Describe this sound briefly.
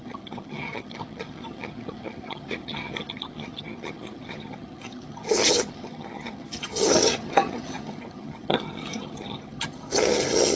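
A person eating instant ramyeon, loudly slurping the noodles in several short bursts.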